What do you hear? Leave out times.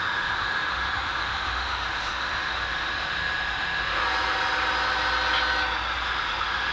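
HO-scale model diesel locomotives working hard up a 1.8% spiral grade with a long, heavy train, near their limit of adhesion. A steady running whine carries throughout.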